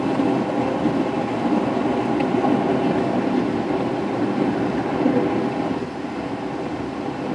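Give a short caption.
Steady road and tyre noise inside a car cruising at highway speed, with a constant low drone.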